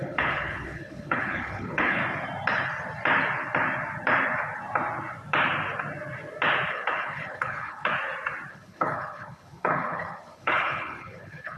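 Chalk tapping and scraping on a chalkboard in a string of short strokes, one or two a second, each starting sharply and tailing off, as a diagram's lines are drawn.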